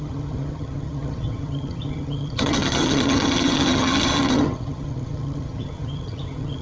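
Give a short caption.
Wire-feed welder tack-welding a cracked steel mower handle.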